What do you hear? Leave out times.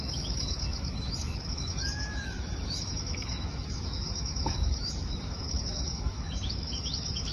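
Outdoor ambience dominated by crickets chirping in a steady, high, pulsing chorus.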